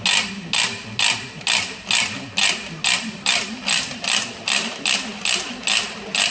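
RMS spring cable reel's ratchet pawl clicking as the spring-loaded drum turns and winds cable onto itself: about two sharp, evenly spaced clicks a second.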